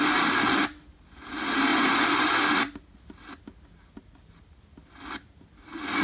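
The alarm clock's small FM radio speaker plays a steady hiss of static with no clear station, which means very poor reception. The hiss cuts off abruptly about a second in, swells back, then drops away to near-quiet with small clicks, returning in short swells as the presets are stepped through.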